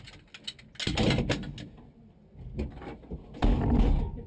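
Clattering and handling noises inside a stationary rally car's stripped cabin, then two heavy thumps about half a second apart near the end.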